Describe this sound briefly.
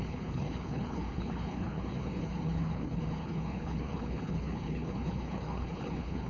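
Cabin sound of a Mercedes-Benz O500 UA articulated city bus in normal driving: its OM457LA straight-six diesel engine and ZF Ecomat automatic driveline running under way, a steady low hum with road noise.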